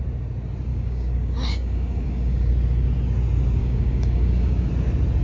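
Steady low drone of generators running, with one brief higher-pitched sound about one and a half seconds in.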